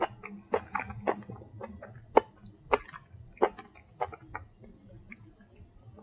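Irregular light clicks and taps, about a dozen spread unevenly, from wooden chopsticks picking mushroom slices off a plate and from chewing.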